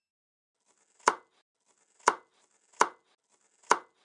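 Kitchen knife chopping down onto a wooden cutting board: four sharp chops, roughly a second apart, as a rolled omelette is sliced.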